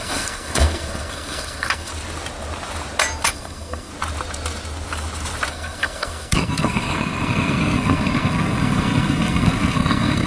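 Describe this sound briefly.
Split firewood knocked and dropped into a small titanium wood stove: a run of hollow clunks and clatters in several bursts.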